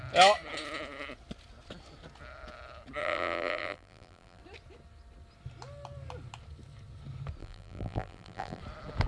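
Sheep bleating: one loud, quavering bleat of under a second about two and a half seconds in.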